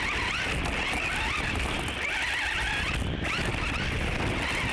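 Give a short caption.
Team Associated SC10 electric RC short course truck racing, heard close from on board: the motor and gears whine, rising and falling in pitch with the throttle, over a heavy rumble from the tyres and chassis on the dirt track.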